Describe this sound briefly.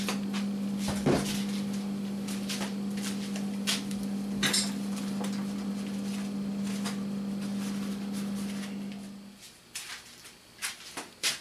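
Knocks and clicks of objects being handled and moved about.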